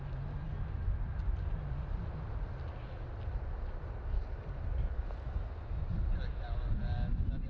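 Jet airliner on its landing roll, its engines running as a dense low rumble, with heavy wind buffeting on the microphone. Short pitched fragments near the end may be voices.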